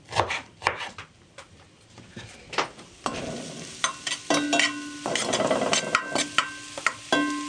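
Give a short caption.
A kitchen knife chopping an onion on a wooden cutting board, with quick, uneven cuts striking the board.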